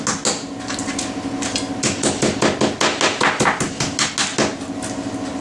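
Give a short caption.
Back of a metal spoon tapping quickly on thin chicken breast fillets on a wooden cutting board, flattening them.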